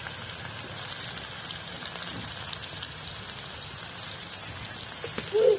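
Onions and tomatoes frying in oil in an aluminium pot, a steady sizzling hiss with faint fine crackles.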